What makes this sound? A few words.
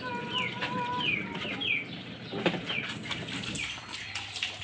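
bird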